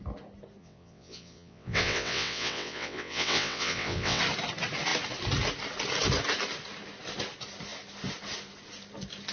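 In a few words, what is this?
baking paper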